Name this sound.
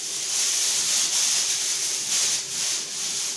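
knock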